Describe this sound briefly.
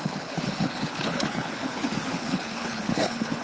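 Traxxas Summit electric RC truck crawling over a fallen log in dry leaves: its motor and gears whir on and off, the tyres rustle through the leaves, and a few sharp knocks sound as the truck strikes the wood.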